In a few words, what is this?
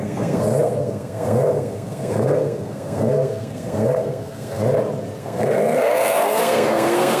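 car engine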